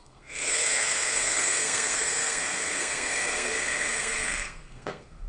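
A long drag on a mechanical mod with a rebuildable dripping atomizer (0.22-ohm dual-coil nichrome build): a steady airy hiss, with a faint whistle in it, of air pulled through the atomizer for about four seconds. A short click follows near the end, then the low breathy rush of the cloud being exhaled.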